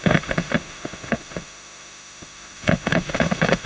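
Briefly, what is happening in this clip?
Mountain bike clattering and rattling over a rough, rocky downhill trail, heard through a helmet-mounted camera: irregular knocks and clicks in clusters.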